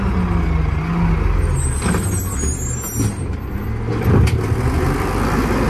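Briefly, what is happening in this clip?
Natural-gas Mack automated side-loader garbage truck pulling up to the curb: its engine revs up and down as it moves and stops.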